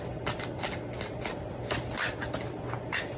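A tarot deck being shuffled by hand, the cards snapping together in a string of sharp, irregular clicks, the loudest about two seconds in.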